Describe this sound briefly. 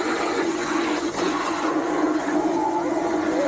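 Water from a garden hose spray nozzle jetting into a plastic bokashi bucket to rinse it out: a steady, loud rush of spraying and splashing water.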